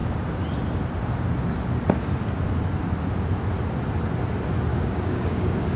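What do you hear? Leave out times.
Steady rushing outdoor background noise.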